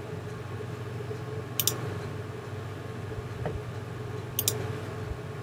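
Three sharp double clicks of a computer mouse button, each a press and release: one about one and a half seconds in, then two more a second apart near the end, over a faint steady hum.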